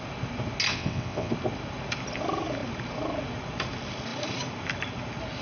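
Outdoor ambience of insects chirring steadily in the background, with a few sharp clicks, the loudest about half a second in.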